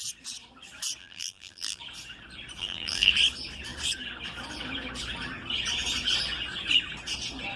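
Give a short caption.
Budgerigars chirping and chattering without pause, a dense stream of quick, sharp chirps.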